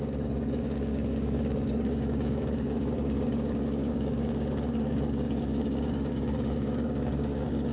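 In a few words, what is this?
drag bike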